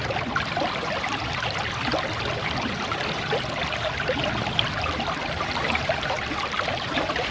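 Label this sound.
stream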